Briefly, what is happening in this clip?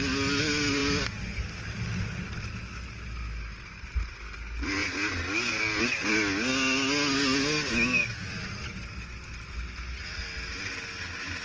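Honda CR250 motocross bike's single-cylinder two-stroke engine being ridden, its revs climbing and falling again and again.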